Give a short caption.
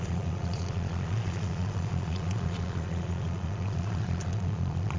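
A boat's engine running steadily: a low, even drone with a fast regular throb.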